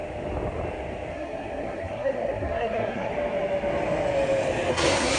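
Jet airliner on final approach passing low overhead: a steady rumble of engine noise with a whine that slowly falls in pitch as it goes by, turning louder and brighter near the end.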